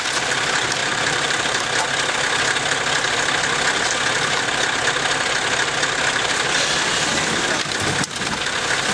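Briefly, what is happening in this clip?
Scania 144G 460's V8 diesel running steadily as its hooklift tips the container, with a continuous clatter of split firewood sliding and tumbling out of the tipped container.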